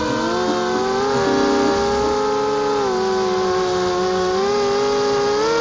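Brushless motors and propellers of a 230 mm FPV quadcopter whining as recorded by its onboard Mobius camera, the pitch of the whine dipping about two and a half seconds in and rising again near the end as the throttle changes.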